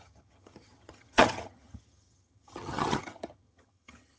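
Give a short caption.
Hot Wheels blister cards being handled: two sharp clicks of card and plastic packaging being set down.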